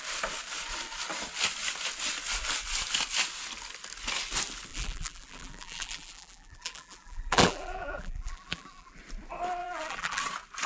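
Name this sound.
sieve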